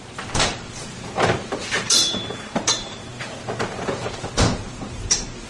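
An old refrigerator being rummaged in and shut: about six separate knocks and clunks of its door and contents. There is a short ringing clink about two seconds in, and the loudest thump comes past the middle.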